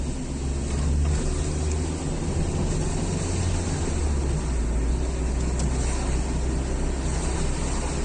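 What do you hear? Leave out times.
Low, steady rumble of a car's engine and tyres heard from inside the cabin while driving.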